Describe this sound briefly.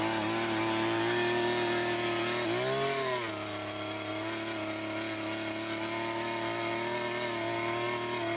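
Petrol engine of a handheld 6-inch earth auger running, the auger boring into soil.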